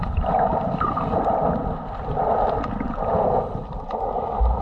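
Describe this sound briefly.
Muffled underwater sound through a submerged action camera.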